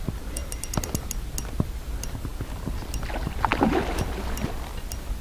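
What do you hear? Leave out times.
Handling noise in an inflatable boat.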